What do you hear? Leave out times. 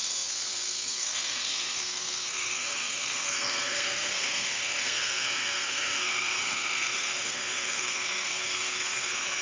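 Angle grinder with an abrasive cut-off disc, mounted on a lathe, cutting into a spinning steel workpiece: a loud, steady grinding whine with hiss.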